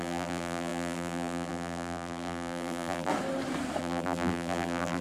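Hydraulic excavator's diesel engine running steadily. From about three seconds in, its bucket tips dirt and rocks into a steel dump trailer with several thuds and clatters.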